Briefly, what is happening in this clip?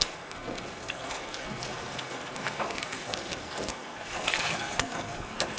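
Water trickling and dripping off a salmon gillnet as the wet mesh and cork line are pulled in over an aluminium skiff's gunwale, with scattered clicks and knocks.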